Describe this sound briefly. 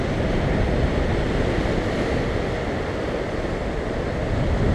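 Ocean surf breaking and washing over rocks, a steady rushing roar with wind buffeting the microphone.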